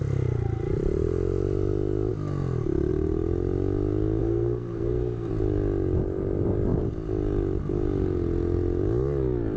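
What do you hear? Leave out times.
Honda Monkey minibike fitted with a 72cc single-cylinder four-stroke engine being ridden, its engine note rising and falling again and again as the throttle is opened and eased.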